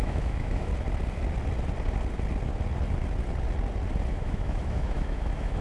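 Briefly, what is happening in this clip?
Yamaha Tracer 9 GT's three-cylinder engine running steadily at a constant road speed, mixed with wind noise on the microphone.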